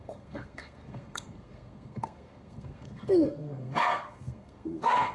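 A dog barking: three loud, sharp barks about a second apart, starting a little over three seconds in. Before them come faint clicks of the plastic toy container being handled.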